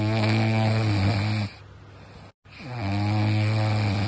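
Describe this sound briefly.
French bulldog puppy snoring in its sleep.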